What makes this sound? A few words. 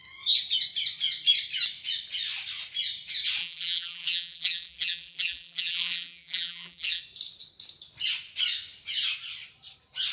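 bird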